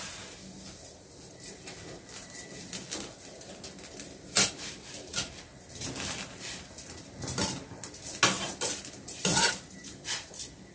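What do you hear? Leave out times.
Metal spoon clinking and knocking against a stainless steel saucepan as rice vermicelli is stirred into boiling water, in many separate irregular clinks.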